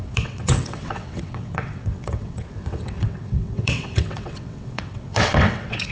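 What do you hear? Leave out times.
Tin snips cutting the metal connector tabs between the cells of a drill battery pack: scattered small clicks and snaps.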